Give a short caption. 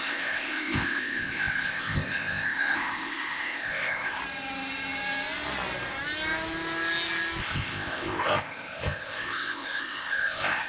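O.S. .50 nitro glow engine and rotor of a radio-controlled helicopter running hard during aerobatic flight, its pitch rising and falling again and again.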